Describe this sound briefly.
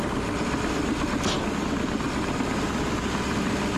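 Cat D3 bulldozer's diesel engine running steadily as the machine works.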